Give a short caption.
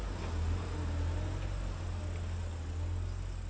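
LPG-powered Linde forklift engine running and revving up and down as the truck drives in and out over a slatted metal trailer floor.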